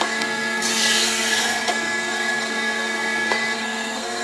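Surface grinder running with a steady motor hum as its wheel grinds wood-planer knives. Hissing passes of the wheel across the work come in the first two seconds, then only the spindle runs, with a few faint clicks.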